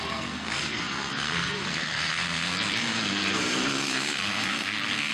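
Motocross dirt bike engines revving hard during a race, their pitch rising and falling as the riders open and close the throttle.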